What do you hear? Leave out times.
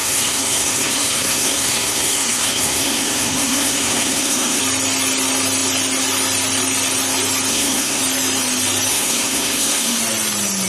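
Shivaki SMG 5151 meat grinder's brushed electric motor, driving its gearbox with no load, runs steadily with a hum and a hiss after a repair to its brush holder, and the motor stays cool, so it is no longer overheating.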